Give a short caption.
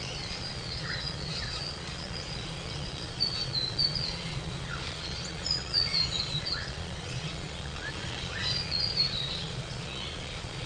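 Outdoor ambience of small birds chirping and twittering in quick, repeated short notes, over a low hum that comes and goes.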